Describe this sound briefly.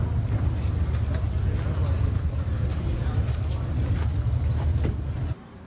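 Loud, steady low outdoor rumble with voices in the background.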